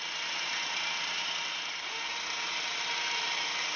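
Battery-powered electric winch running steadily, its motor and gears turning the drum as it winds steel wire cable in.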